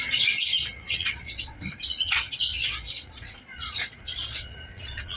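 Small birds chirping in quick, repeated bursts, with one sharp click about two and a half seconds in.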